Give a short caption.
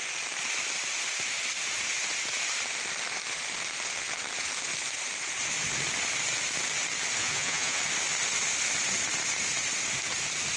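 Heavy rain falling steadily on leaves and wet ground, an even hiss.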